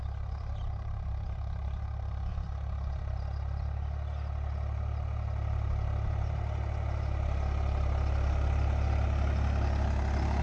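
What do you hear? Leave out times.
Diesel farm tractor engines running steadily under load while pulling a tined cultivator through soil.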